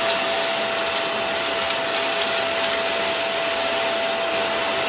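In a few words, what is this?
vacuum cleaner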